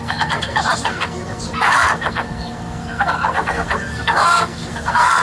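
Hen calling: one loud call about one and a half seconds in and two more close together near the end, with softer calls between.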